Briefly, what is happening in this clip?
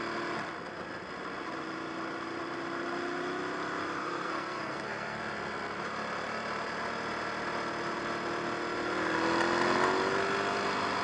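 Ducati 1098 L-twin engine, heard onboard.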